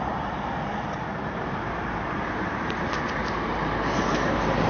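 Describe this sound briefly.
Road traffic: cars passing on a road.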